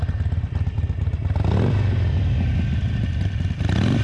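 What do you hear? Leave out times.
Harley-Davidson Sportster Forty-Eight's V-twin idling through a Penzl V2 valved exhaust with its ball valve fully open, with a deep, uneven rumble.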